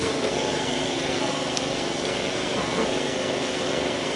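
Brabus 800 C63 S AMG's 4.0-litre twin-turbo V8 idling steadily.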